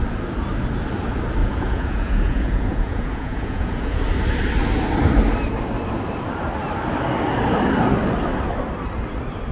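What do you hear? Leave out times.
City street traffic.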